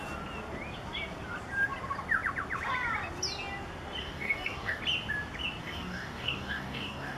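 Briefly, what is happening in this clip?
Male white-rumped shama singing: a varied string of clear whistled notes and phrases.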